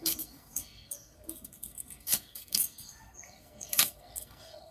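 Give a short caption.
Taro (kochu) being cut with a blade: about eight sharp cutting strokes at uneven intervals.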